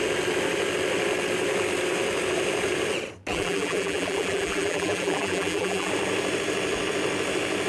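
Small electric food chopper (hand-blender chopper bowl) running steadily as it blends a creamy dill-and-garlic dressing. The motor stops for a moment about three seconds in, then starts again and runs on.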